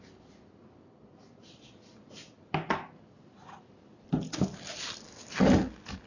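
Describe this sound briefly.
Flexible plastic mooncake jelly moulds being handled and pressed with plastic-gloved hands to release set agar-agar jelly: scattered crinkling and rustling of thin plastic.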